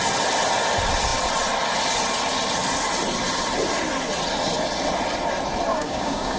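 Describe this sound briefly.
Steady hiss of the jet turbines of Zapata's five-turbine flyboard in flight.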